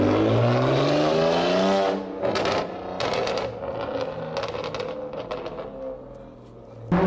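BMW coupe's engine accelerating hard, its note rising for about three seconds, then lifting off into a run of exhaust pops and crackles. Near the end a Lamborghini Huracán engine comes in suddenly, loud and steady.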